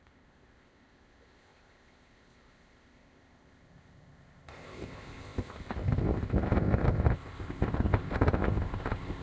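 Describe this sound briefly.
A low, steady vehicle-engine hum.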